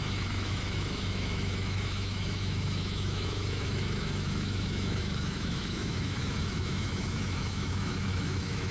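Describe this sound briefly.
Leonardo AW139 helicopter running on the ground with its twin turboshaft engines and main rotor turning, a steady low hum with a thin high turbine whine over it, holding an even level throughout.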